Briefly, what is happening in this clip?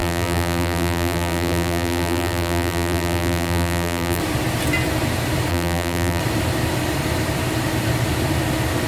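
Kitchen range hood's extractor fan running steadily, a constant hum with a fixed whirring tone, with a few faint light ticks.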